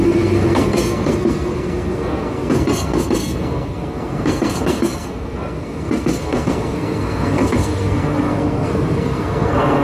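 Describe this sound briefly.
Z 20500 double-deck electric multiple unit pulling out and accelerating past.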